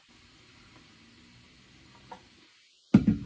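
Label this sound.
knocks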